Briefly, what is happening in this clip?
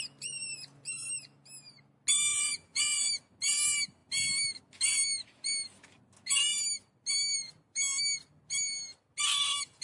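Mouse squeaking.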